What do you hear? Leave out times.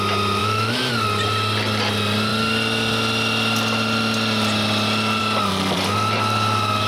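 Electric power tool motor running with a steady whine. Its pitch sags briefly several times as it is pressed into the work.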